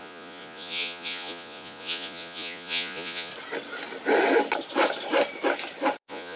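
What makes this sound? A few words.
hands handling tape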